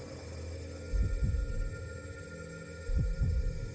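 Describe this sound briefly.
Dramatic documentary score.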